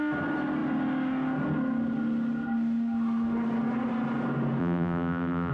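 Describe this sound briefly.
Drum feedback: miked drums feeding back through the amplification, giving loud sustained droning tones.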